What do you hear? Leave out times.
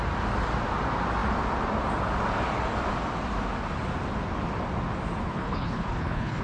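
Steady hum of city road traffic.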